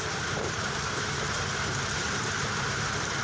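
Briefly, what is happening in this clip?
Vintage Massey Ferguson combine harvester running steadily as it cuts standing wheat: an even engine drone with a steady high whine above it.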